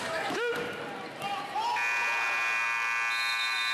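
Gym scoreboard buzzer sounding one steady blast of about two seconds, starting halfway through, over crowd voices and shouts.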